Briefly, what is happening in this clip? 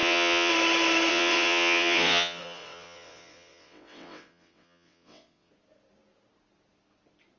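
Personal single-serve blender running with a protein shake in its cup.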